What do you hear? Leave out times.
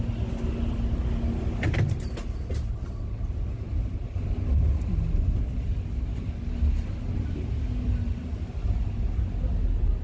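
Bus engine and road noise heard from inside the bus: a steady low rumble.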